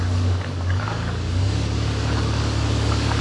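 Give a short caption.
Toyota Land Cruiser engine running at very low throttle as the truck crawls over a rocky trail, its pitch stepping up and down a little as the throttle changes. Scattered sharp clicks and knocks of rocks under the tyres.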